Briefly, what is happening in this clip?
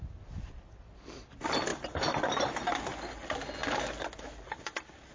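Empty glass bottles and aluminium cans clinking and rattling against each other as gloved hands dig through a recycling bin full of them, with plastic bags rustling.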